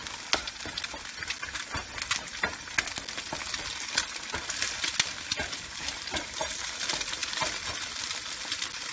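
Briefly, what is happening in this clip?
Eggs sizzling and crackling in a hot nonstick frying pan while a spatula stirs and scrapes them around.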